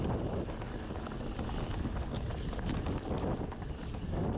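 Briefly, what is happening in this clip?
Wind buffeting the microphone of a camera riding along on a mountain bike, a heavy rumbling rush that rises and falls, with the bike's rolling noise mixed in.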